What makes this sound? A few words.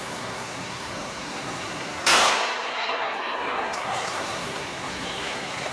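handgun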